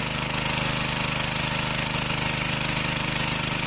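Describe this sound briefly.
Small engine running steadily at a constant speed, with two abrupt cuts where its tone shifts slightly.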